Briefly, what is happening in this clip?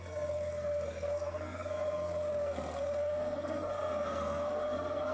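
New Holland tractor's diesel engine running under load, driving a Mahindra rotavator that churns through soil.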